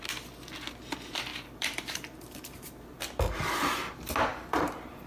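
Kitchen handling sounds while coleslaw ingredients are added: scattered light clicks and knocks of containers and utensils, a short rustling burst about three and a half seconds in, then two sharp clicks.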